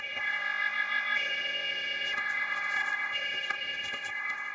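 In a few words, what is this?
siren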